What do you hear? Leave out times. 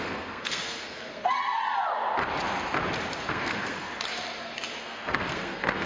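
Step team stomping in unison in boots, a run of sharp stomps and strikes.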